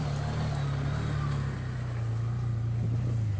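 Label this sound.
vehicle engine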